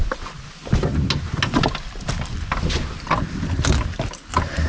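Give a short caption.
Rubber boots stepping over wet rockweed and barnacle-crusted rock, giving scattered crunches, squelches and clicks.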